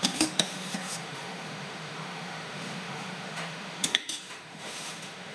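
Metal spoon clinking against a stainless steel bowl while scooping sweet corn kernels into a cup: three quick clinks about half a second in and two more near the middle, over a steady low hum.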